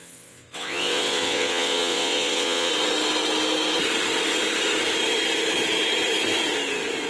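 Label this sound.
hand mixer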